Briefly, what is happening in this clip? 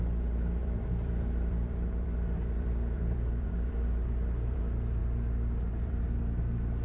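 A sailboat's engine running at steady revs while motoring along, an even, unchanging drone.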